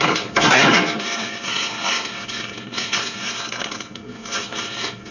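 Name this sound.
parchment paper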